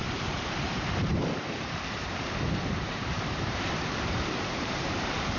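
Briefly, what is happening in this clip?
Strong gusting wind buffeting the microphone over the rushing hiss of cars driving through flood water on the road.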